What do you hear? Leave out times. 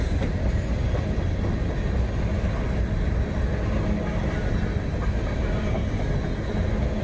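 Norfolk Southern freight train's covered hopper cars rolling past close by: a loud, steady rumble of steel wheels on the rails.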